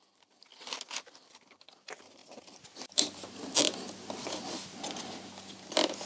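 Hands threading a wire and its plug through a gap between a motorcycle's plastic panels and wiring harness: scattered clicks, rustles and scrapes of cable and connector against plastic. A faint steady low hum comes in about three seconds in.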